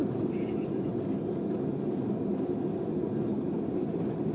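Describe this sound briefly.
Steady rumble of a jet airliner heard from inside the cabin as it rolls out after landing, spoilers up, engine and undercarriage noise running together as the aircraft slows.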